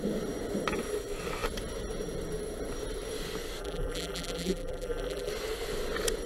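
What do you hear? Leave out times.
Fire hose nozzle spraying a water stream into a burning structure: a steady rushing hiss, with a few sharp knocks scattered through.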